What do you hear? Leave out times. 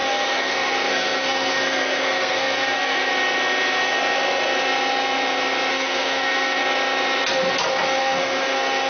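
Mazak QT18N CNC lathe: the spindle spins the chuck with a steady whine.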